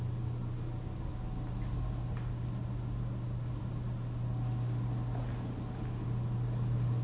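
A machine running with a steady low hum, along with a few faint clicks.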